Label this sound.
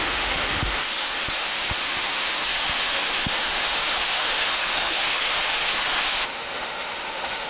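rain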